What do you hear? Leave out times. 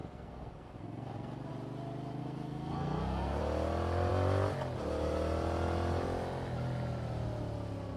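Yamaha MT-07's 689 cc parallel-twin engine through its stock exhaust, under way. The revs climb in repeated pulls, each ending in a sudden drop in pitch at a gear change or roll-off.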